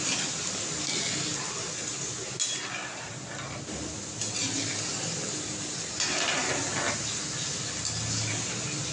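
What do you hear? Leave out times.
Sabudana and potato snack balls deep-frying in hot ghee in a metal kadhai with a steady sizzle.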